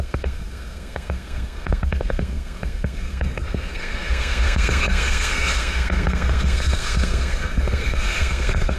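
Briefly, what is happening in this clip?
Skis running fast over snow.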